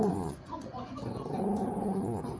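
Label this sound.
dog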